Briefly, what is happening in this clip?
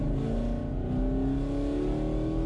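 Car engine heard from inside the cabin, running low and steady with a few clicks.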